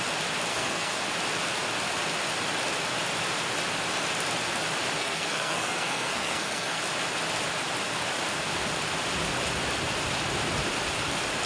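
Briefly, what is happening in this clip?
Steady rain pattering on corrugated metal roofing as a dense, even hiss.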